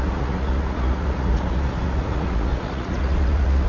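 Outdoor urban ambience: a steady low rumble with a hiss over it, a little louder from about three seconds in.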